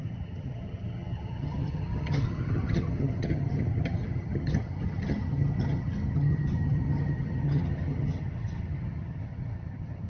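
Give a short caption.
Articulated electric tram moving off and running past.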